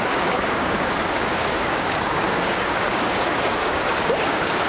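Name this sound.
river rapid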